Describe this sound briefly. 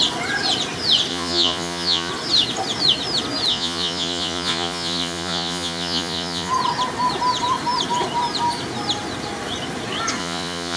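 Birds calling.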